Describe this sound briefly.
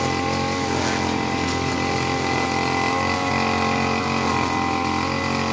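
Backpack brush cutter's small petrol engine running steadily at working speed while cutting grass, its pitch wavering slightly now and then under the load.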